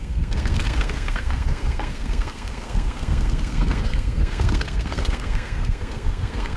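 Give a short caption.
Mountain bike riding fast down a rough downhill trail: steady tyre rumble with many quick knocks and rattles from the bike over the rough ground, and wind buffeting the camera microphone.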